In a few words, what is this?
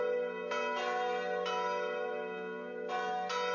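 church bell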